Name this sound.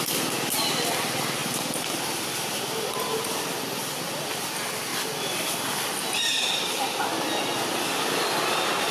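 ambient noise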